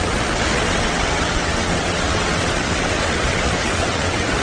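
Waterfall, a steady rushing roar of falling water with no breaks.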